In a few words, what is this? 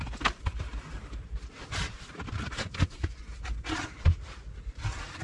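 heat gun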